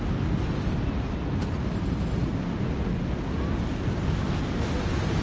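Steady low rumble of wind on the microphone over the constant wash of the sea against the rocky shore below.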